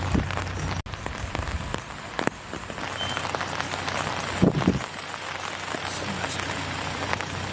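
Steady rain pattering on surfaces, with the low steady hum of a loader's engine underneath and a few short knocks about four and a half seconds in.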